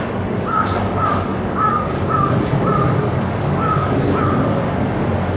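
A bird calling: one loud, harsh call right at the start, then a run of about eight shorter calls, roughly two a second.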